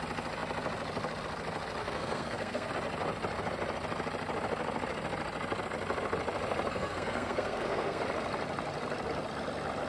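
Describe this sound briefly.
Tractor-powered forestry wood chipper chipping logs fed in by its crane grapple.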